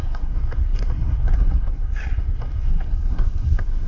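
Low, steady rumble inside a moving car's cabin, with strong wind buffeting the vehicle. A light, regular ticking runs over it at a little over two ticks a second.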